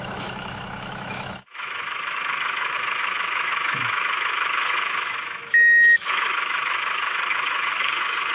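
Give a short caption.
Small electric motors of a DIY miniature tractor rig running with a steady high whine.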